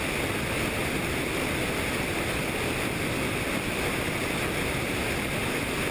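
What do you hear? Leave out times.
Helicopter in flight: a steady, unchanging rush of engine, rotor and wind noise.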